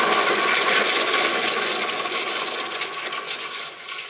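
Kohler Dexter urinal flushing: loud rushing water that surges at the start, runs strong for about three seconds, then eases off near the end.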